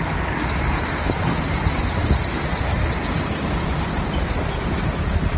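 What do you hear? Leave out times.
Heavy diesel truck engine idling with a steady low rumble.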